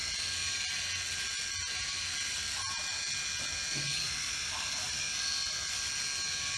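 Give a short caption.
Enchen BlackStone three-head rotary electric shaver running with a steady high buzz as it shaves along the jaw and chin.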